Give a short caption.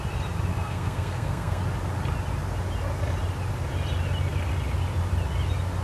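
Outdoor ambience.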